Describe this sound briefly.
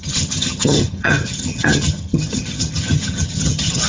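A pestle crushing and grinding fresh chillies and shallots in a cobek mortar, making irregular knocks and scraping as the spice paste is pounded.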